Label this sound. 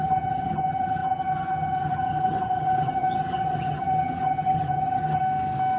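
crossing alarm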